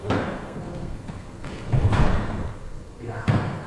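Thuds of feet stepping and stamping on a hardwood floor during close-range martial arts sparring, several impacts with the loudest about two seconds in.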